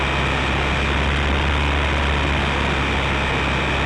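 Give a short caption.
Electric motor and propeller of an RC Super Cub LP floatplane in flight, heard from an onboard camera: a loud, steady high whine over a constant low drone and a dense rushing noise.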